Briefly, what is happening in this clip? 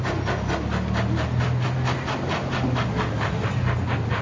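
A steam-hauled passenger train passes close by.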